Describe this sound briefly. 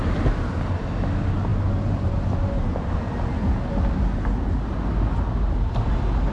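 City street traffic noise heard from a moving electric scooter, a steady low rumble with passing cars.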